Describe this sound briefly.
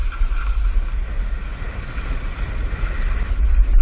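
Wind buffeting the microphone of a skier's camera during a descent over snow, a fluctuating low rumble, with the hiss of skis sliding over the snow.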